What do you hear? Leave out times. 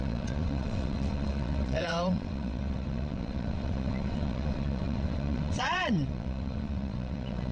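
Steady low rumble of a stationary car's idling engine heard from inside the cabin.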